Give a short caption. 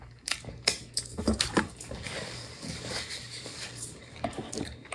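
Close-up chewing and biting into crispy fried chicken wings.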